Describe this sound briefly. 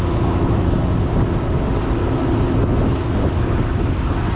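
Tiller-steered outboard motor running steadily, pushing a small open boat along, with water rushing past the hull and wind buffeting the microphone.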